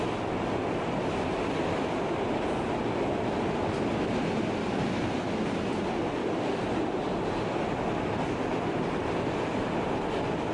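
New York City subway train running at speed through a tunnel, heard from inside the car: a steady, unbroken rush of wheel and running noise with no clicks or changes in pace.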